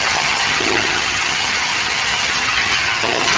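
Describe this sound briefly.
Bocedi stretch hood pallet-wrapping machine running through its cycle: a steady hiss for most of the time.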